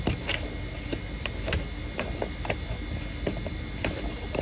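Irregular light clicks and taps, about a dozen in a few seconds, from hands handling something close to the microphone.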